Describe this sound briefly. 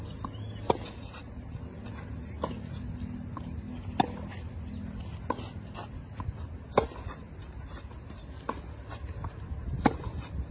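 Tennis racquets striking the ball in a steady baseline rally.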